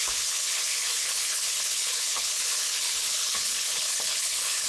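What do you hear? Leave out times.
Clarified butter sizzling lightly in an enamelled cast-iron Dutch oven.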